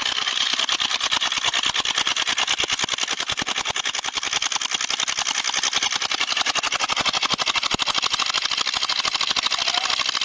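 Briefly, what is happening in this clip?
Vintage tractor engine running steadily under load as it pulls a plough through the stubble field.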